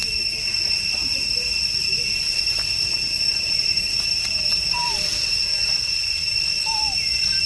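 Steady drone of insects calling in two unbroken high pitches, over a low constant rumble. Two faint short chirps come through a little past halfway and again near the end.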